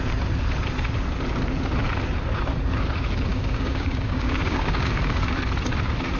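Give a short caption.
Rush of wind buffeting the microphone, with the tyres rumbling on hard-packed dirt and the rattle and knocks of a downhill mountain bike descending at speed, over a faint steady hum.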